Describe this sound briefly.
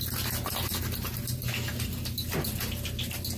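Palms rubbing together with a little conditioner on them, making an irregular run of small wet, sticky clicks and squelches over a steady low hum.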